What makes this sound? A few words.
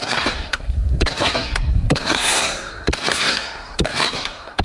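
rifle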